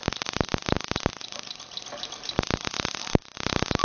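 Sparks snapping across the gap between the brass discharge spheres of an 1890 Wimshurst electrostatic machine as it is cranked: rapid, irregular sharp snaps, several a second, thinning out for about a second midway before picking up again.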